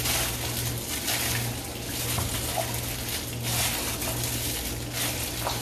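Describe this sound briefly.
A gloved hand mixing raw, seasoned chicken pieces in a plastic bowl: irregular wet squishing and the rustle of a plastic glove, with a few sharper clicks. A steady low hum runs underneath.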